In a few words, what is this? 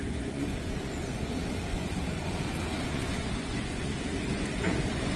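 freight train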